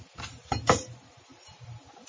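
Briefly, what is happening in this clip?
Large kitchen knife knocking and scraping on a wooden end-grain cutting board: a few separate sharp knocks.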